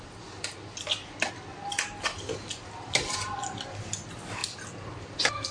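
Metal spoon clicking and scraping against a foil tray while spreading minced-meat filling, a few sharp irregular clicks over a steady low hum.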